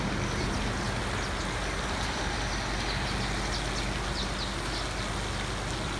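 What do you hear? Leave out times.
Steady outdoor background noise with a low hum, and a few faint high bird chirps now and then.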